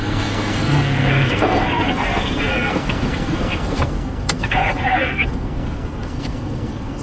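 A car driving, heard from inside the cabin: a steady low hum of engine and road noise, with faint talk underneath and a couple of light clicks about halfway through.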